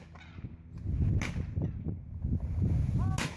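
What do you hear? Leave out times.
Shotgun shots at clay targets on a trap range.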